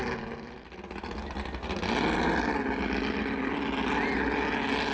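Jet sprint boat engine at high revs, dipping briefly about a second in, then revving back up and holding loud.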